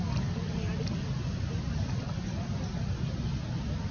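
Outdoor background: a steady low rumble with faint, scattered distant voices or calls over it.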